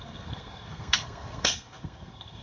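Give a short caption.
A hand hammer striking the steel barrel and chisel bit of a 5 kg demolition hammer, about six sharp metallic blows at irregular intervals, to free a bit that has locked in its holder.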